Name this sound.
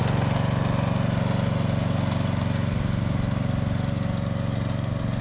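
lawn mower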